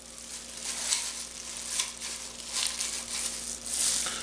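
Kitchen shears cutting through a raw chicken's rib bones along the backbone, with irregular sharp crackling snips.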